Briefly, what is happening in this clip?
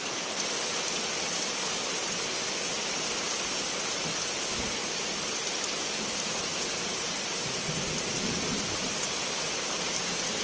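Steady rain falling in a dense, even hiss.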